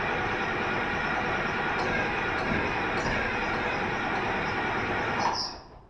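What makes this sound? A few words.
tractor starter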